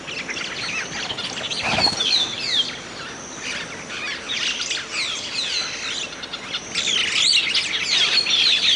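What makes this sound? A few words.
birds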